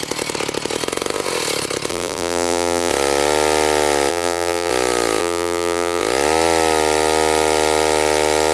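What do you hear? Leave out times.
McCulloch Mac 15 two-stroke chainsaw running at full throttle as it cuts through a log.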